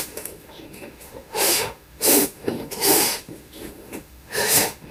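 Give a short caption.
A person slurping Korean ramyeon noodles off chopsticks, about eight short, loud slurps in quick succession, with chewing between them.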